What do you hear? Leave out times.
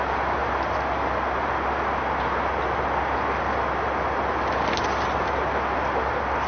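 Small songbirds calling.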